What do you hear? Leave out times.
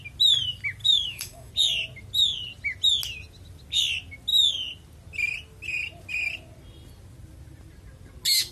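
Long-tailed shrike (cendet) singing.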